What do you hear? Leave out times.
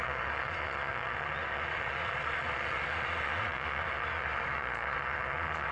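A tractor engine running steadily as it pulls a plow, under the constant massed calling of a large flock of gulls.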